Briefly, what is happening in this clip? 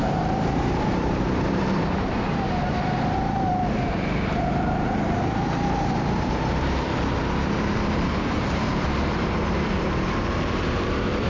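Go-kart running at speed, its pitch climbing and falling with speed.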